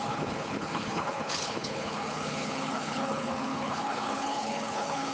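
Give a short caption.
Daewoo hydraulic excavator's diesel engine running steadily under working load. A hydraulic whine rises and drops away as the boom and bucket move. A few sharp clanks of junk being grabbed come through.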